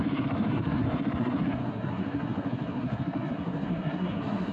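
Small motorboat engine running steadily as it tows a floating raft along a rope, with a fast, even putter. The low end drops away about one and a half seconds in.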